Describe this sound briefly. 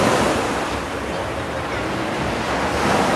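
Small waves breaking and washing up on a sandy beach.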